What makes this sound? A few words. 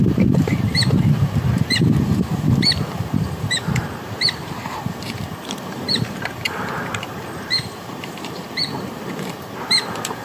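bird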